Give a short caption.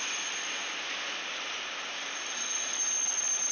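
A diesel freight locomotive passing with its engine drone, giving way to the continuous rumble and clatter of a long train of loaded covered hopper wagons rolling by on the rails.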